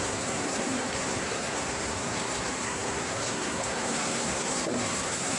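Heavy monsoon rain falling steadily onto muddy ground and puddles: a continuous hiss flecked with the ticks of single drops.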